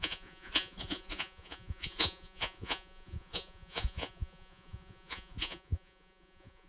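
Fingernails scratching and picking at the label of a plastic squeeze ketchup bottle: an irregular run of sharp little clicks and scrapes that thins out to faint ticks about six seconds in.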